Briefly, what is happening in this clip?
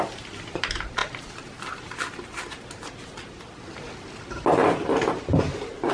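A 3.5-inch hard drive being handled and worked out of its bay in a steel PC case.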